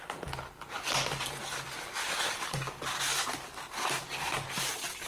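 Small cardboard box being opened and its plastic-wrapped contents handled: rustling and crinkling, broken by sharp clicks and taps of the cardboard.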